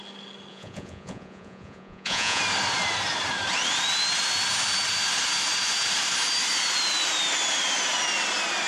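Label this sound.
electric drill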